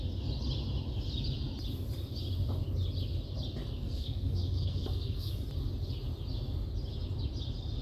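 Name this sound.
birds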